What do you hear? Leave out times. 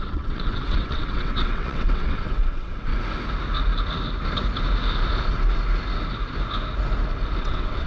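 Wind buffeting the microphone in a steady low rumble, over water splashing and rushing past a stand-up paddleboard.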